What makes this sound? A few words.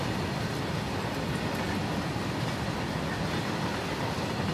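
freight train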